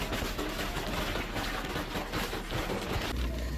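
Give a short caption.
Plastic zip-top bag crinkling and rattling in rapid, irregular crackles as crappie fillets are shaken in seafood breading mix.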